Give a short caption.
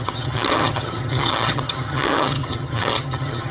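Blocks of cornstarch crunching as fingers press and crush them.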